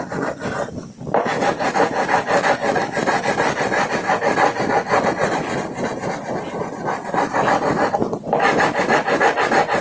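Wax crayon rubbed back and forth on paper in quick, short strokes, a steady scratchy rasp. It pauses briefly about a second in and again near the end.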